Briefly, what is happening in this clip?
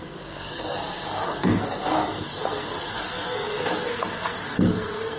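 Steady hiss from an aluminium pressure cooker heating on a lit gas burner, with several sharp knocks scattered through it.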